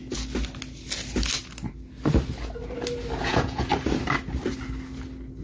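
Trading cards and a clear plastic card holder being handled: scattered light clicks and taps with brief plastic rustling as a card is slid into the holder.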